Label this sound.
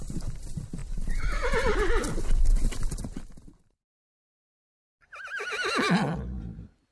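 horse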